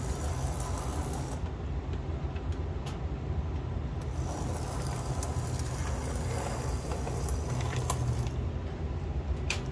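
Scratch-built model locomotive with worm-gear-driven trucks running slowly along the track: a steady low mechanical hum from the motor and gears, with a few faint clicks.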